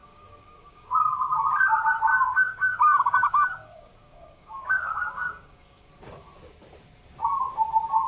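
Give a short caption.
Zebra dove (perkutut) cooing.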